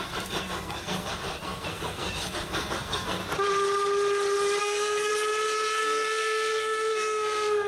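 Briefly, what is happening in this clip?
Norfolk and Western Class M 4-8-0 steam locomotive No. 475 approaching and sounding its steam whistle in three long blasts, the last two separated by only a brief break. Before the whistle, the beat of the working locomotive's exhaust grows louder as it nears.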